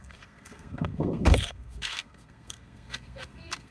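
A car door shutting with one solid thump about one and a half seconds in, followed by scattered footsteps and handling knocks while walking on grass.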